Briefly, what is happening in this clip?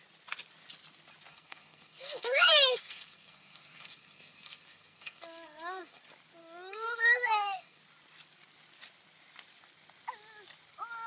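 A toddler's wordless vocalising: warbling, high-pitched squeals and babble-calls.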